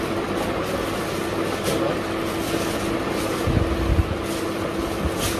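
Steady background hum with a constant low tone, and a few low thuds about four seconds in as cloth is handled and laid on the counter.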